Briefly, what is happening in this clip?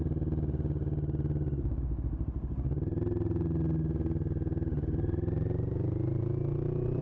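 CFMoto 400NK motorcycle's 400 cc parallel-twin engine running on the move.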